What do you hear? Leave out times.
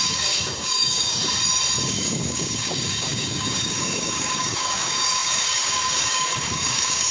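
Mumbai suburban electric local train running at speed, heard from aboard the coach by its window: a steady rumble of wheels on rail with a continuous thin high tone over it.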